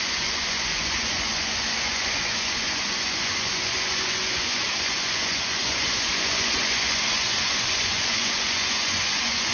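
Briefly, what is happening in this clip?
N scale model trains running on a layout.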